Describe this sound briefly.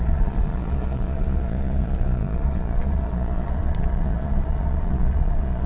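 Car driving on a city road: a steady low rumble of engine and tyre noise.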